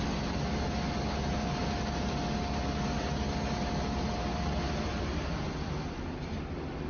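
Elevator car travelling in its shaft: a steady rumble and hum of the moving cab, with a steady whine that stops about five seconds in.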